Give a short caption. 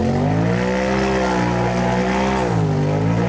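Side-by-side UTV engine revving hard over and over while it churns through deep mud.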